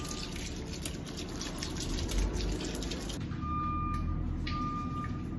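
Water from a garden hose pouring into a twin-tub washing machine's wash tub and splashing onto soapy clothes. About three and a half seconds in it drops to a softer, quieter trickle.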